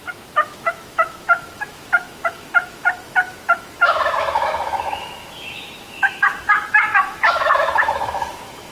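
A wild turkey gobbler gobbling twice, about three and a half and seven seconds in. Before the first gobble comes a run of about a dozen evenly spaced call notes, about three a second, and a quick burst of notes comes just before the second.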